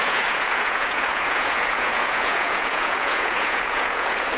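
Audience applauding with steady, dense clapping that starts suddenly and begins to thin into separate claps near the end.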